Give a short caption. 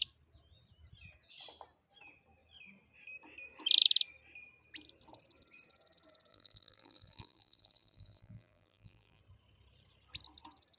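Domestic canary singing.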